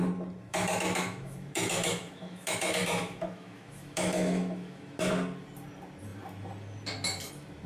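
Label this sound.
chisel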